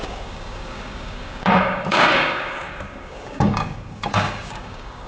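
A heavy metal 3D-printer gantry frame knocking against a glass tabletop as it is handled and set down. There are four sharp knocks; the second, about two seconds in, is the loudest and rings on for about a second.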